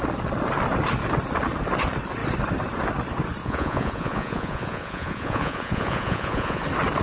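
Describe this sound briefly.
Steady wind rush on the microphone and road and traffic noise from riding along behind a bus.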